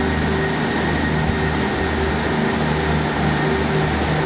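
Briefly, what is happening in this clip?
Class 158 diesel multiple unit's Cummins engines idling.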